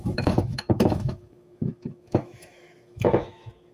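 A block of Parmesan cheese scraped down a stainless steel box grater in quick strokes for about the first second and a half. A few separate clinks and knocks follow as the grater shifts against the glass bowl it stands in.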